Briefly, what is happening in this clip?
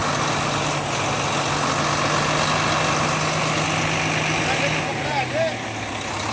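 Diesel engine of a Hyundai crane lorry idling steadily.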